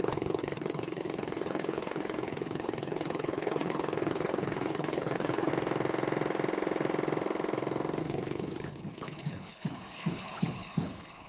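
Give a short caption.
Dongcheng electric demolition hammer chiselling into a hard reinforced-concrete floor slab.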